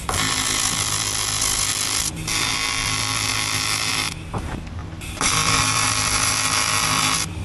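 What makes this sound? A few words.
TIG welder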